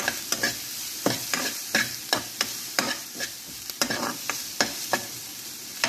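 Chopped onion and garlic sizzling in oil in a nonstick pan, with a spatula scraping and tapping the pan again and again as they are stirred.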